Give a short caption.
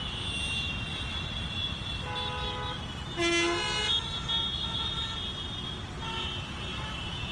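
Busy road traffic at an intersection: motorcycles, auto-rickshaws and cars running with a steady rumble, and horns tooting over and over, often in quick short beeps.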